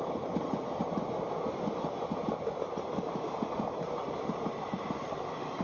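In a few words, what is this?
train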